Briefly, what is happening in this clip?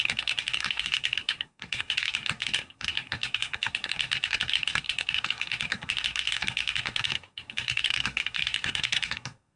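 Typing on a Geonworks Frog TKL mechanical keyboard with stock Mamba long-pole switches on an FR4 half plate and GMK keycaps.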